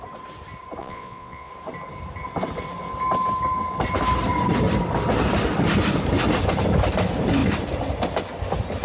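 Diesel passenger train approaching and passing close by, its wheels clicking rapidly over the rail joints, loudest a little past the middle as the cars go by. A steady high tone runs through the first half and dips in pitch as the train passes.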